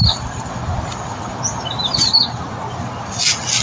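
Small birds chirping faintly: short high twittering calls at the start, about two seconds in, and again near the end, over a low steady background rumble.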